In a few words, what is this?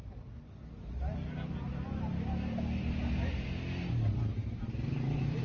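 car engine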